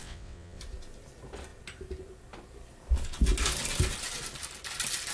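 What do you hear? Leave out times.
Gloved hands handling trading cards and setting them on acrylic display stands: scattered light clicks and taps.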